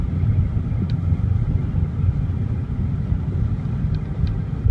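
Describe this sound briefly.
Steady low driving rumble of engine and road noise heard inside a pickup truck's cab while under way, with a few faint ticks.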